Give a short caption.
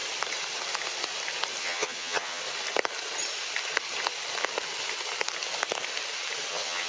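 Steady patter of rain on forest leaves: an even hiss with many small, scattered ticks of drops.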